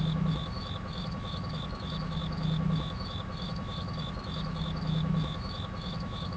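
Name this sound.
cricket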